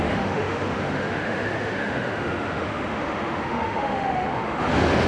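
An emergency-vehicle siren wailing over steady outdoor background noise: its pitch rises over about two seconds, then falls slowly, and turns upward again near the end.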